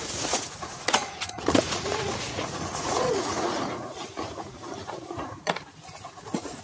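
Snowboard sliding and scraping over packed snow, with a few sharp knocks of the board, one a little before five and a half seconds in.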